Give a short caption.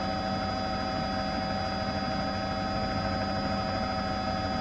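Steady, unchanging drone of a news helicopter heard from inside the aircraft: turbine and rotor noise with several constant whining tones over a hiss.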